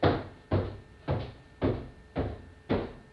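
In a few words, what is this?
footsteps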